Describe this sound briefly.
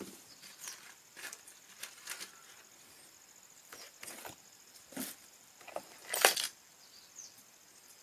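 Scattered light clicks, knocks and rustles of handling.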